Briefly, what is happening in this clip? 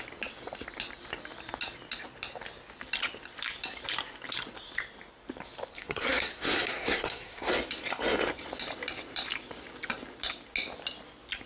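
Close-up eating sounds: chewing.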